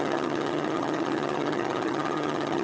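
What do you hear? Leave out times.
8mm film projector running: a steady mechanical whirr and clatter with a constant hum.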